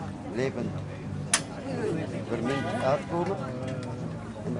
Place de l'Albertine, Bruxelles, Belgique - Ambience before ceremony for the homeless who died on the streets.
A tree was planted 12 years ago to honor the homeless who died on the streets.
Guitar player, conversations.
Un arbre a été planté il y a 12 ans pour rendre hommage aux morts de la rue.
Chaque année la liste de tous ceux qui sont morts dans la rue est lue ici.
Tech Note : Olympus LS5 internal microphones.
Région de Bruxelles-Capitale - Brussels Hoofdstedelijk Gewest, België / Belgique / Belgien, 25 May 2022, ~14:00